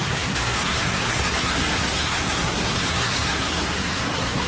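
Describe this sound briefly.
Steady hiss like light rain or spray on water, with faint voices underneath; the Taiga Orca electric personal watercraft gliding past adds no engine sound of its own.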